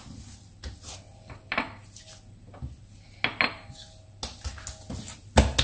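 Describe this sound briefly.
Oiled dough being kneaded by hand on a stone countertop: irregular knocks and taps as hands and dough press and strike the counter.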